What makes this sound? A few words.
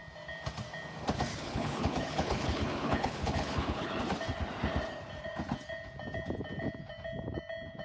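crossing bell, train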